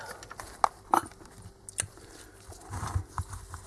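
Light handling noises from gloved hands: a few sharp clicks and taps about a second and two seconds in, with faint rustling and a soft low bump near the end.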